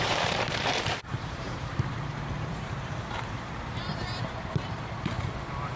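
Two sharp thuds of a soccer ball being struck, about half a second apart near the end, over a steady low outdoor background. Voices and small knocks fill the first second.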